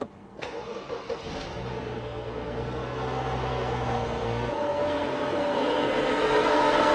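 BMW 535i GT's 3.0-litre turbocharged straight-six starting about half a second in and then idling steadily, with no unusual noise.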